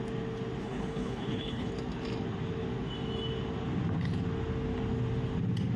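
Steady low hum with a faint steady tone under it, and a few light clicks and rustles of wires and tools being handled on a workbench, more handling noise in the second half.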